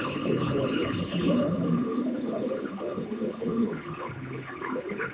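Small waterfall splashing down into a rock pool, with thinner streams of water trickling and dripping down the rock face: a steady, uneven rush.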